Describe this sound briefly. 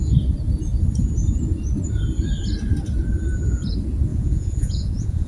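Outdoor ambience: birds chirping over a steady low rumble.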